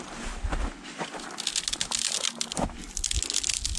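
Dry dead conifer twigs being snapped off a trunk by hand: dense crackling and snapping in two bursts, about one and a half and three seconds in.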